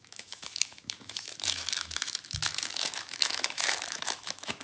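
Crinkling of a trading card pack's wrapper being handled, a rapid run of small crackles.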